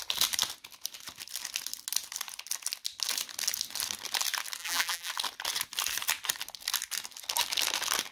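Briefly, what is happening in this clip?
Pokémon booster pack wrappers being torn open and crinkled by hand.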